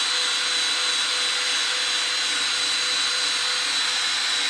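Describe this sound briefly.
Cordless drill running steadily at speed, spinning a rubber eraser wheel against a truck's painted door panel to rub off leftover badge adhesive, with a steady high whine.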